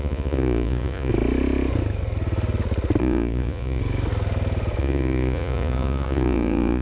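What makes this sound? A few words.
motorcycle engine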